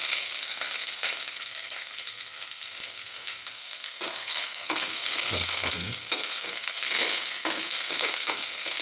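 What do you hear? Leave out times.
Chopped shallots sizzling in hot oil in a pan, with frequent short clicks and scrapes of stirring.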